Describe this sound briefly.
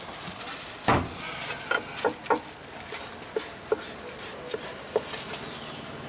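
Food-preparation clatter: irregular knocks and clinks of utensils and dishes.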